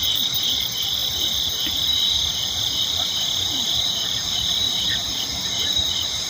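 Night chorus of crickets: a steady, faint, high-pitched trill with an even pulse.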